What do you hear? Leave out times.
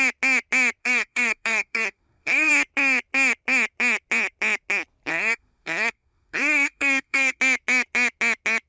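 Mouth-blown duck call sounding a hen mallard's quack, calling to a passing flock of ducks.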